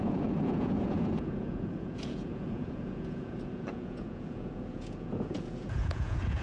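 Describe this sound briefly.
Car driving on a highway, steady tyre and wind noise heard from inside the cabin. The level jumps abruptly a few times.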